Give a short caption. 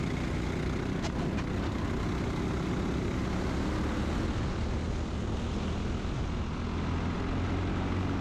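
Onboard sound of a racing go-kart's engine running hard around a track, its pitch rising and falling with the revs through the corners and straights.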